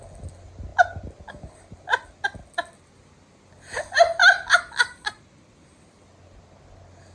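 A person laughing: a few separate high giggles in the first three seconds, then a quick run of about six laughs around four to five seconds in.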